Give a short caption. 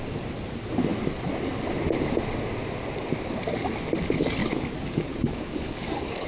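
Water splashing and dripping around a perforated metal sand scoop being worked and lifted in shallow water, with a scattering of short, sharp plops as water drains through its holes.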